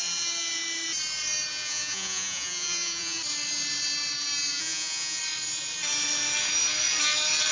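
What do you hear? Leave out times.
Flex-shaft rotary tool spinning a small abrasive disc as it cuts crosshatch grooves into a steel hammer head.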